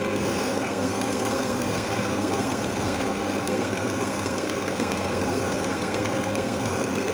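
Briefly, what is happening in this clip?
Wood lathe motor running steadily with a hum of several steady tones, while sandpaper is held against the spinning wooden workpiece.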